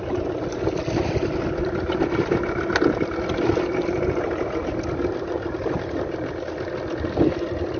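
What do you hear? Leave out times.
Small fishing boat's engine idling, a steady hum with a few light knocks over it.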